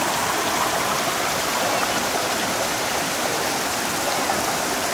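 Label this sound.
stream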